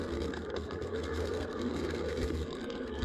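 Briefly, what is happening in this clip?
Steady, loud wind and road rush on a camera riding on a racing bicycle at speed, with the tyres' hum on the pavement and small ticks from the bike.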